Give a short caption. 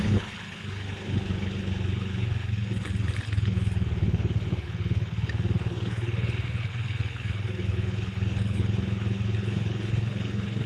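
Small vehicle engine running steadily while travelling along a road, with road and wind noise.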